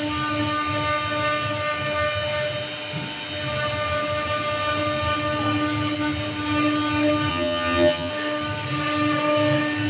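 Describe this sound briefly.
CNC router spindle running steadily as its bit carves a teak door panel. It makes a steady whine over the hiss of the cut.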